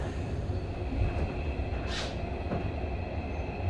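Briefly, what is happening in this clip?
Interior of a Keikyu 1000-series electric train car standing still with its doors closed: a steady low hum from the car's equipment.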